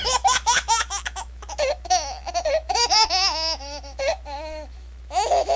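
High-pitched child's laughter: a quick run of short laughs, then longer rising-and-falling peals.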